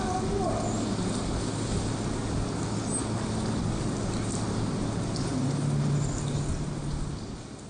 Kungsbron, Sollefteå, Under the bridge
Just under the Kungsbron bridge by the river Ångermanälven we could listen to this outdoor room created by the bridge, the rain and the cars passing along over the bridge splices. WLD